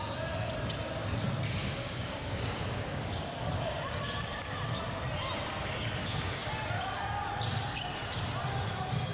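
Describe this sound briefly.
Basketball bouncing on a hardwood gym floor during play, under a steady din of indistinct voices from players and spectators in a large echoing hall.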